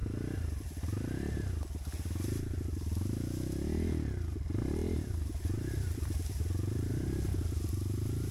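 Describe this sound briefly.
Dirt bike engine being ridden on a trail, revving up and down over and over.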